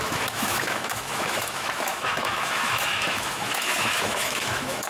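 Coconuts being chopped: a quick, irregular run of sharp knocks and clatter.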